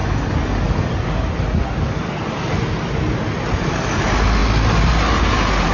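Street traffic noise, with a vehicle passing close and a low rumble swelling about three and a half seconds in.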